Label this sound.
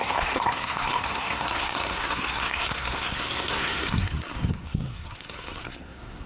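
pouring water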